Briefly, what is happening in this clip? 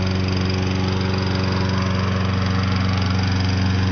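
Self-propelled walk-behind lawn mower's small engine running steadily as it pushes a homemade snow plow blade, getting gradually louder as it comes closer.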